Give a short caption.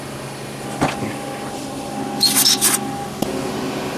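Hand reamer in a T-handle wrench being worked in a dowel-pin hole in a metal block and drawn out.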